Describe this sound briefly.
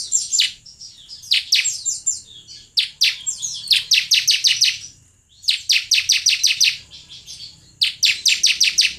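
Bar-winged prinia (ciblek) calls.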